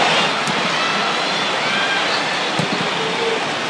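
Field sound of a women's soccer match in an almost empty stadium: a steady wash of background noise with faint distant shouts from players and a sharp knock near three seconds in.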